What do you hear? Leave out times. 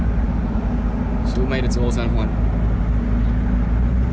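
Steady low rumble of a car's road and engine noise, heard from inside the cabin while driving.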